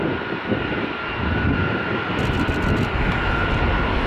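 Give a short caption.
RC-135 Rivet Joint's four CFM56 (F108) turbofan engines at taxi power: a steady jet roar with a high whine over it, growing louder as the aircraft taxis close by.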